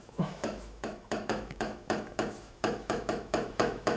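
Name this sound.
tapping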